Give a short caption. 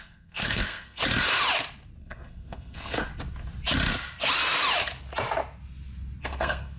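Impact wrench run in several short bursts.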